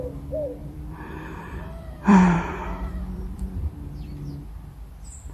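A woman's sigh, one loud breathy exhale a little over two seconds in.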